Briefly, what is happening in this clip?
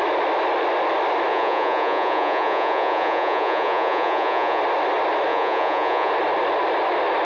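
Steady, loud hiss of an FM radio receiver with its squelch open, cut off above and below the voice range: no station is talking through the PO-101 satellite repeater at this moment.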